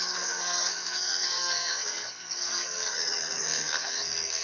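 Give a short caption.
Handheld rotary tool grinding inside a port of a two-stroke Mobylette cylinder, porting it for a tuned engine.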